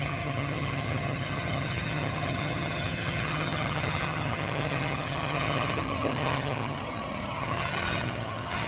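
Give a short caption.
Swaraj 744 tractor's diesel engine running under load, its note rising and falling several times as the rear tyres churn through deep mud.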